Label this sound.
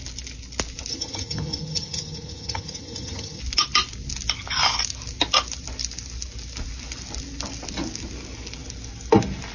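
frying food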